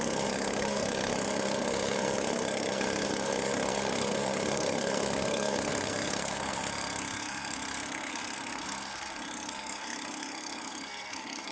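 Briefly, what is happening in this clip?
Fiberglass skiff's boat motor running noisily and steadily.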